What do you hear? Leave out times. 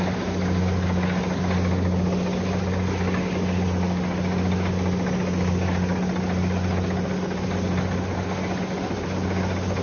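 An engine running steadily at a constant speed.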